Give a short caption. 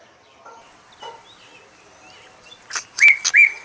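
Indian palm squirrel giving its chirping call.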